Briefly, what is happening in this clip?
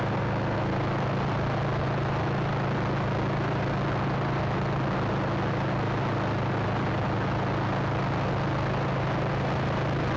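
Vehicle engine droning at a steady pitch while cruising at highway speed, under loud, even road and wind noise.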